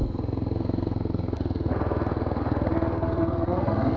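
Dirt bike engine running as the bike climbs a single-track trail, heard close from the rider's helmet; the engine note rises near the end as it revs up.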